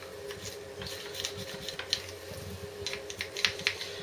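Light scraping and scattered clicks of a hand tool worked against a motorcycle's front brake caliper and piston as it is cleaned, quickening about three seconds in, over a steady faint hum.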